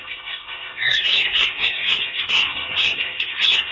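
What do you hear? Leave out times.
A flock of budgerigars chattering and chirping continuously, many birds calling at once in a dense, high-pitched warble.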